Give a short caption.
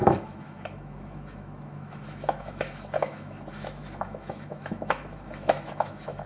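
Metal tart ring knocking on the work surface as it is pressed down through rolled shortcrust dough and set down.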